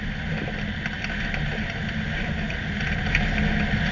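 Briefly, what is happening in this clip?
Wind rushing over a hang glider and its wing-mounted camera in flight.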